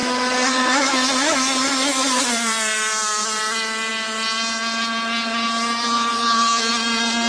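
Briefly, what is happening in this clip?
Stock Zenoah 260 single-cylinder two-stroke gas engine of an RC shallow-vee race boat running flat out with a steady, high-pitched buzzing whine.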